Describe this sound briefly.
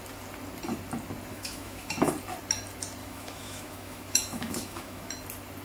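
Chopsticks clinking and scraping against a ceramic bowl of noodle soup, with soft eating sounds, as small mouthfuls are lifted from the bowl.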